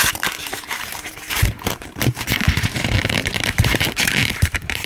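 Packaging of a model train box being worked at by hand, with irregular scraping, rustling and crinkling and many small knocks and clicks, a few of them sharper: a tightly fitting locomotive being pulled out of its box.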